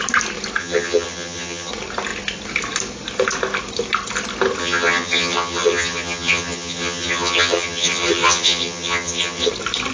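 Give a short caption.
A thin stream of water runs from a kitchen faucet into a stainless steel sink, splashing and dripping irregularly.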